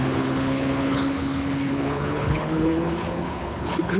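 Porsche 911 GT3's naturally aspirated flat-six engine running as the car passes and pulls away. Its steady note slowly falls in pitch and fades.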